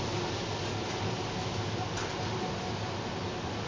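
Otis traction high-rise elevator travelling down at speed through the express zone, heard inside the cab: a steady rushing noise with a low hum.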